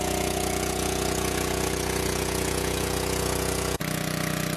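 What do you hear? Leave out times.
Engine of a large water pump running steadily, with an even, low pulsing throb.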